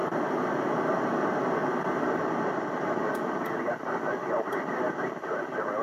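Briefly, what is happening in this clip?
ISS FM repeater downlink heard through a Yaesu FT-847 receiver.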